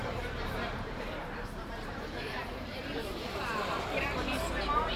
“La flânerie III après trois mois aux temps du COVID19”: Soundwalk
Chapter CV of Ascolto il tuo cuore, città. I listen to your heart, city
Friday, June 12th 2020. Walking in the movida district of San Salvario, Turin ninety-four days after (but day forty of Phase II and day twenty-seven of Phase IIB and day twenty-one of Phase IIC) of emergency disposition due to the epidemic of COVID19.
Start at 7:30 p.m., end at h. 8:10 p.m. duration of recording 39'46''
As binaural recording is suggested headphones listening.
The entire path is associated with a synchronized GPS track recorded in the (kml, gpx, kmz) files downloadable here:
This soundwalk follows in similar steps as two days ago, June 10, and about three months earlier, Tuesday, March 10, the first soundtrack of this series of recordings.
Piemonte, Italia